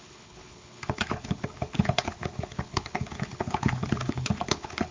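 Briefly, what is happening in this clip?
Typing on a Happy Hacking Keyboard Professional whose 45 g Topre switches are lubricated with Krytox 103.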